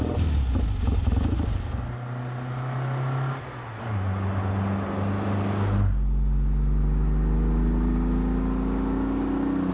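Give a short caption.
Classic vehicle engines revving hard.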